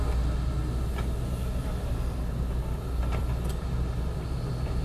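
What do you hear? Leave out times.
Kobelco crawler excavator's diesel engine running steadily under digging load, a low even rumble, with a few light clicks and clanks scattered through it.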